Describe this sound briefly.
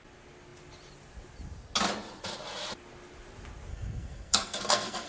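Two short hissing sprays of cooking oil, misted over floured chicken drumsticks held about a foot away to help them crisp. Later, a few quieter clattering noises as the metal mesh crisper trays go onto the oven racks.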